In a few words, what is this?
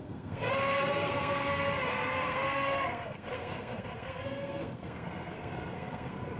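RC plane motor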